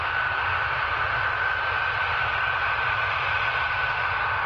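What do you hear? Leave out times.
Antonov An-124's four Progress D-18T turbofan engines running, a deep rumble with several steady high whines on top.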